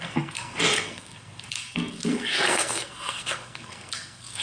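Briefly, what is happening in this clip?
A person biting into a Cajun-butter-coated corn on the cob and chewing it, in irregular crunchy bursts.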